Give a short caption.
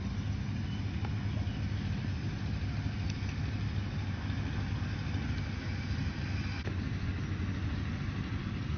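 Steady low mechanical hum, even and unbroken, like a running motor or idling engine.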